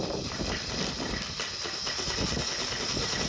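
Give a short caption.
Cordless power driver running in long stretches as it drives a screw through a corrugated metal roof panel.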